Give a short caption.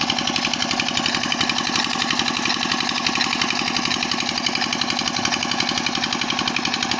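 A small stationary engine driving a tube well pump, running steadily with a fast, even knocking beat, mixed with water gushing from the outlet pipe.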